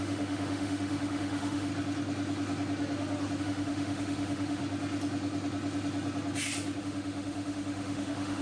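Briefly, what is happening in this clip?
Piston air compressor running with a steady hum and a fast, even pulsing, supplying the air hose used to inflate a walk-behind tractor's front tyre.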